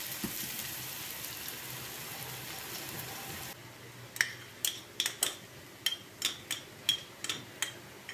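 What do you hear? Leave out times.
Zucchini fritters sizzling as they shallow-fry in oil in a pan, with scattered knocks and scrapes of a utensil against the pan as they are turned.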